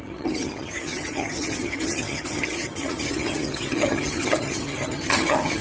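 Fork stirring and scraping through flour in a stainless steel bowl as water is slowly poured in, mixing a batter without lumps. A few light clinks of the fork on the bowl come near the end.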